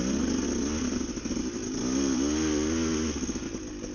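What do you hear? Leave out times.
Dirt bike engine under way on a trail, its pitch rising and falling over and over as the throttle is opened and closed.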